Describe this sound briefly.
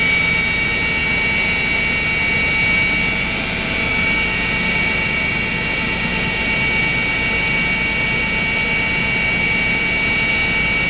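Helicopter running steadily in flight, heard from on board: a steady high whine over a low rumble.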